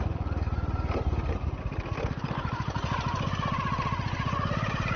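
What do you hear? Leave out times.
Motorcycle engine running while under way.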